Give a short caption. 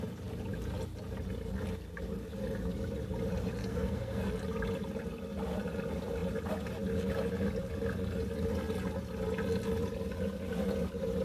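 Water trickling and sloshing in a plastic filter drum as acrylic filter wool is pressed down under the water, over a steady low hum.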